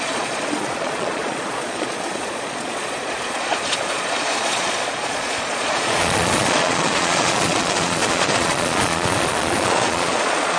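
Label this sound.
waves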